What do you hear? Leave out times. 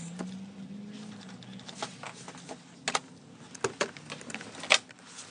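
Small clicks and rattles of a heated-grip wiring harness's plastic connectors and wires being handled at a scooter's handlebar.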